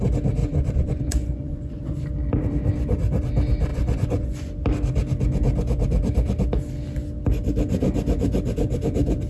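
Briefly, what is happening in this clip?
Colouring on paper: a drawing tool rubs back and forth in stretches of scribbling.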